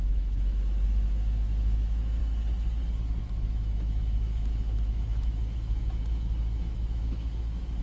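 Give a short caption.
Truck engine running steadily, with a low drone and road rumble heard from inside the cab while driving.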